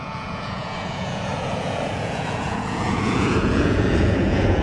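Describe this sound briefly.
Jet airliner flying overhead: a rushing noise builds.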